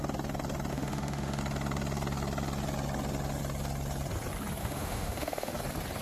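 Light helicopter flying in low and close, its main rotor chopping steadily with the engine running. A steady low hum under the chop drops away about four seconds in as it comes down near the pad.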